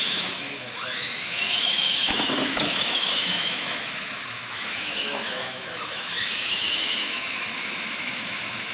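Electric motors and gears of RC monster trucks whining as they race, rising and falling in pitch as the trucks speed up and slow through the turns, then fading out near the end.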